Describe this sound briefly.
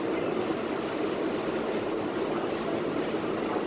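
R188 subway train standing at the platform, its equipment giving a steady drone that stays at one level, with a faint steady high whine over it.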